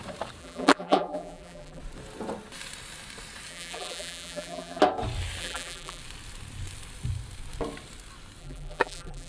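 Marinated steaks sizzling on the hot grate of a small portable barbecue grill, being seared, with several sharp metal clacks of tongs against the grate, the loudest two about half a second in.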